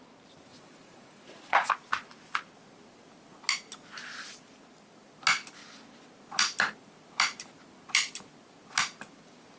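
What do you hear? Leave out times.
Kitchen knife cutting string cheese and slitting a flour tortilla on a wooden cutting board. The blade strikes the board with about eleven sharp clicks, irregularly spaced.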